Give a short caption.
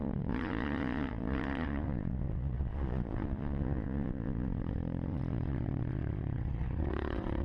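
Dirt bike engine revving hard and repeatedly, pitch climbing and falling with the throttle and gear changes as the bike is ridden round a motocross track, with short dips where the throttle is shut.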